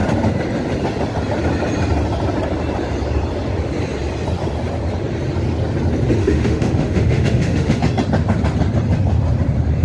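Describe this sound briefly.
Double-stack intermodal freight cars rolling past close by.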